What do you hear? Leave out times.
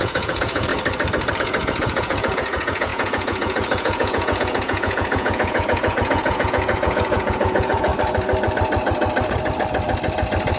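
Small mini tractor's single-cylinder engine chugging steadily as the tractor is driven across a ploughed field, a fast, even run of firing pulses at a constant pace.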